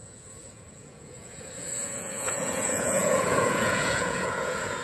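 Radio-controlled model de Havilland Vampire jet rolling along the runway past the microphone: its high whine and rush of air swell to a peak about three and a half seconds in, then begin to fade.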